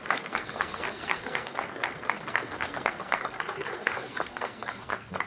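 A small group of people clapping hands, the separate claps quick and irregular.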